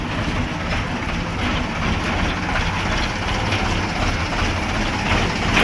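Tractor's diesel engine running steadily at low speed, towing a concrete mixer.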